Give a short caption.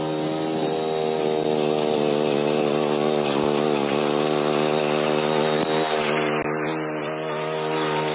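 Small gasoline engine of a piece of lawn equipment running steadily at high speed, its pitch holding nearly constant with only slight swells in loudness.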